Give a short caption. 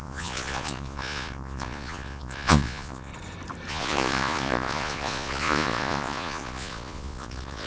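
Paddling a canoe: irregular paddle strokes, water splashing and sloshing against the hull.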